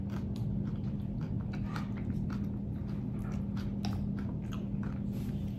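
A person chewing a mouthful of taquito and rice: a run of small, irregular wet clicks and crunches, over a steady low hum.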